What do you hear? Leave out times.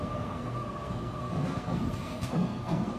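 Sydney Trains Waratah B-set double-deck electric train pulling out past the platform edge, with a steady high tone from the wheels or traction motors and a low hum.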